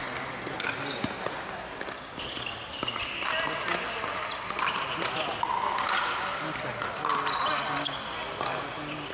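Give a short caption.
Pickleball paddles hitting plastic pickleballs: sharp pops repeating through the rallies. People talk throughout in the background.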